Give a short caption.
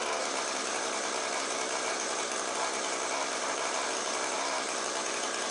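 Echo PAS-225 two-stroke power head started cold on choke.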